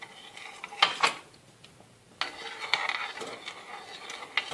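Orange peel being stirred in sugar syrup in a small saucepan: two sharp knocks of the utensil against the pan about a second in, then lighter scraping and clinking.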